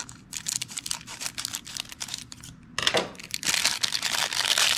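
Foil wrapper of a 1993 Topps basketball card pack crinkling as it is cut open with scissors and handled. Light, scattered crackles at first, then louder, denser crinkling from about three seconds in.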